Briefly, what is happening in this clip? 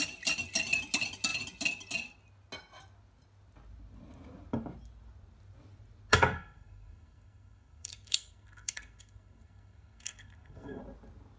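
Metal wire whisk beating a liquid in a glass bowl.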